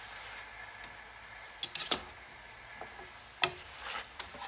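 A slotted metal spoon stirring chicken and chunks of green papaya in a metal pot, knocking and scraping against the pot in a few sharp clacks, a cluster about two seconds in and a louder one about three and a half seconds in.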